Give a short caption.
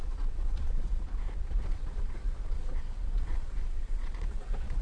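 A vehicle driving slowly over a rocky gravel trail: a steady low rumble with scattered small ticks and crunches of stones under the tyres.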